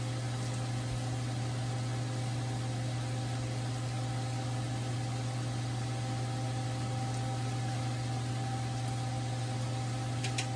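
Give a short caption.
Shrimp sizzling in a hot frying pan, with a few scattered pops and crackles, over a steady low hum from a kitchen appliance.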